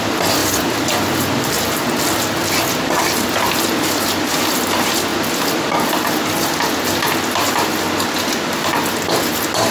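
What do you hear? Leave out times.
Wooden spatula stirring and scraping a coconut, sugar and ghee mixture in a non-stick frying pan, with irregular taps and knocks against the pan.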